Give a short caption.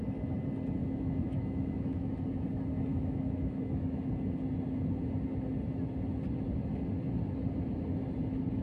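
Airbus jet cabin noise at a window seat beside the wing: the steady rumble of the turbofan engine and airflow in flight.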